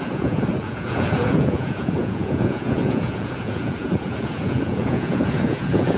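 Passenger train running at speed, heard from an open window beside the coach: a steady, loud rumble of wheels on the rails.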